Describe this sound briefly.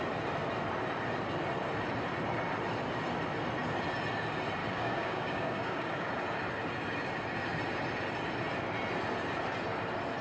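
Electric furnace charge feeder running: a loud, steady mechanical rumble and rattle.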